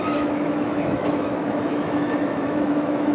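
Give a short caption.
Renfe class 253 electric locomotive hauling hopper wagons at walking pace.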